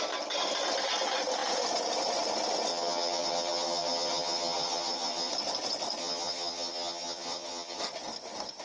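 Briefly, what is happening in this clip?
Homemade can crusher running.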